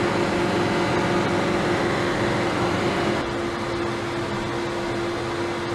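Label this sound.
lathe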